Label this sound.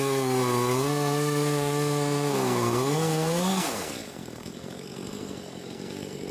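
chainsaw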